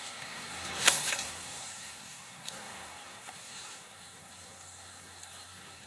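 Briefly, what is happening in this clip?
Honeybees buzzing in a low hum around a nuc box, with several sharp knocks and scrapes as the box's lid is worked loose and lifted off.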